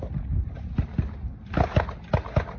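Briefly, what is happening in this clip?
Irregular sharp cracks and knocks, sometimes several in quick succession, over a continuous low rumble.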